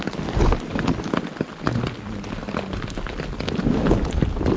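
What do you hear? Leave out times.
Rain falling into puddles and onto sodden ground.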